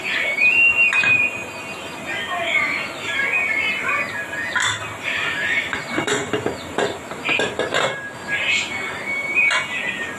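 Aluminium pressure cooker being opened: metal clinks and knocks of the lid and its whistle weight being handled, with a cluster of sharp knocks in the second half. Faint bird chirps in the background.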